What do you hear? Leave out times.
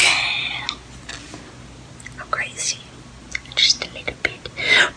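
A woman's voice.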